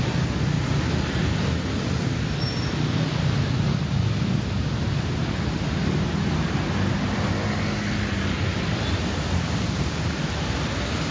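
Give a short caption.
Heavy rain falling in a steady downpour, with the low hum of street traffic engines underneath.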